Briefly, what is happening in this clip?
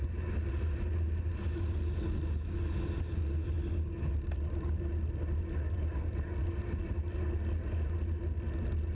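Loud, steady wind noise buffeting the microphone of an action camera mounted on a bicycle's stem during a high-speed road-bike descent, a deep continuous rumble with no let-up.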